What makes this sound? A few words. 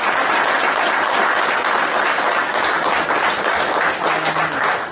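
applause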